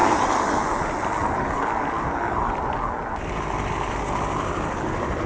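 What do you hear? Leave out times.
Wind rushing over an action camera's microphone on a moving road bike, over a low rumble from the tyres on paving stones.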